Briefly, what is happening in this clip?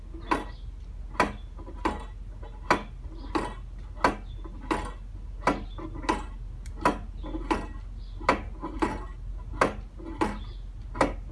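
Adjustable clock escapement made from worn bicycle cassette sprockets and chain, driven by a weight, ticking steadily.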